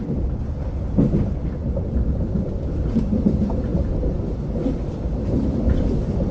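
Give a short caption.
Low, steady rumble of an Alstom X'Trapolis electric suburban train heard from inside while running.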